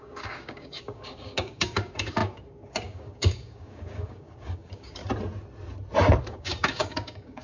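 An electric griddle being handled and fitted together on a countertop: irregular scraping, rubbing and clicking of its parts, with louder knocks about three and six seconds in.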